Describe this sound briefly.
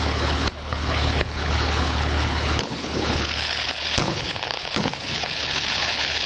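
Fireworks display.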